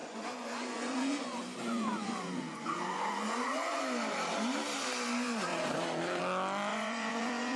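Rally car engines at full throttle, the pitch climbing and dropping several times with gear changes and lifts off the throttle, with tyre squeal as a car slides through a hairpin.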